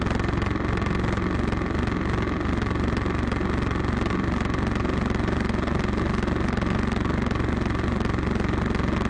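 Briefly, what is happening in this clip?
The Rotax 912 UL four-cylinder boxer engine of a Chinook Plus 2 ultralight runs loud and steady in flight.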